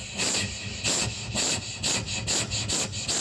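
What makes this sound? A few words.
vocal imitation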